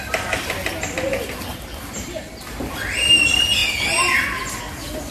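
People's voices in the background, with one long high-pitched call about halfway through over a steady low rumble.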